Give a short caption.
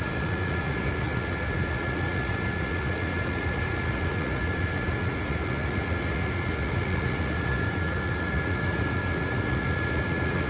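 Aérospatiale Gazelle helicopter in steady cruise flight, heard from inside the cabin: the Astazou turboshaft's steady high whine over the low, fast-pulsing drone of the rotors and a broad rush of airflow.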